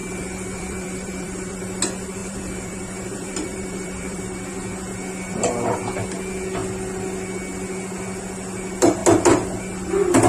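A metal spoon clinking against the rim of an aluminium pressure cooker while stirring mutton curry: a few single taps, then two quick runs of louder clanks near the end, over a steady low hum.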